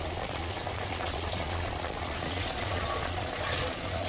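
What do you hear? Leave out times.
Pressed taro root (arbi) pieces deep-frying in very hot oil in an aluminium kadai: a steady bubbling sizzle with scattered crackles.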